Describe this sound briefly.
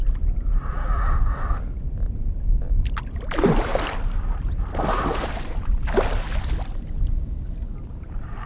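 Kayak paddle dipping and pulling through the water.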